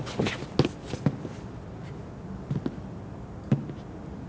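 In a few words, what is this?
footsteps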